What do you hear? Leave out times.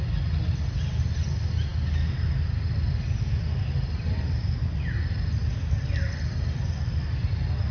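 Outdoor ambience: a steady high drone of insects over a constant low rumble.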